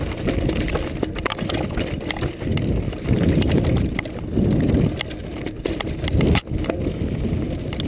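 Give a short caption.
A hardtail mountain bike descending a dry, rocky dirt trail at speed: wind rushes over the microphone, and the 26x2.5 Continental Mountain King tyres rumble over the ground. Frequent clicks and rattles come from the bike as it goes over bumps.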